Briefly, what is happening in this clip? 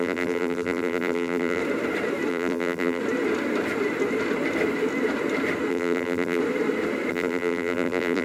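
Rostock delta 3D printer running a print: its stepper motors and carriages whir and buzz steadily as the print head moves, with a thin steady whine over the top.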